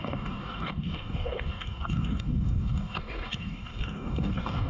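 Kayak paddle moving in shallow floodwater, water dripping and splashing off the blade, with four sharp knocks, two of them close together a little past the middle.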